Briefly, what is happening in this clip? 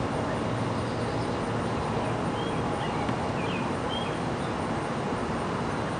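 Steady outdoor background rumble.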